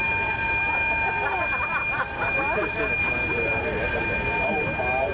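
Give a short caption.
Indistinct chatter of people talking, with a low rumble and a thin, steady high whine behind it.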